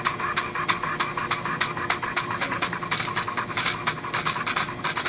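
3D-printed mechatronic pen plotter drawing on an index card: a rapid, steady train of light clicks and ticks from its motors, plastic gears and pen, about eight to ten a second.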